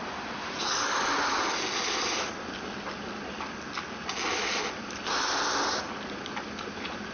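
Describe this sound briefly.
People slurping up Shin Ramyun instant noodles.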